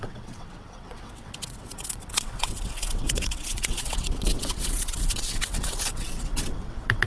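Aluminium foil crinkling as it is unwrapped by hand, a dense run of crackles from about one and a half seconds in until near the end, followed by a few sharp clicks.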